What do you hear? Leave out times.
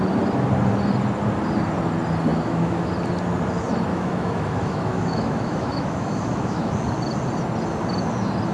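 Steady outdoor background of distant road traffic humming.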